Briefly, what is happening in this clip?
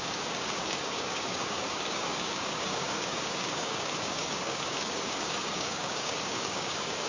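Heavy rain falling steadily: a dense, even hiss of drops that holds at the same level throughout.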